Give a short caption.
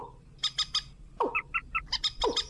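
Bird-lure recording of purple swamphen and watercock calls.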